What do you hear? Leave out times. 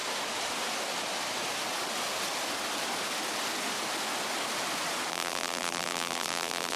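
A waterfall, with water pouring over rocks into a pool: a steady, even rush that does not change.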